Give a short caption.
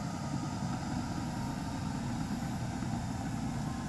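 Caterpillar D7R crawler dozer's six-cylinder diesel engine running steadily as the machine drives closer, growing gradually louder.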